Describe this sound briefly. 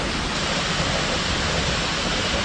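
Steady rush of water running down a large sloped, textured fountain wall into a shallow pool, with a few low rumbles of wind on the microphone.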